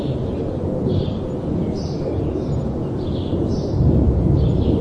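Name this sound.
songbird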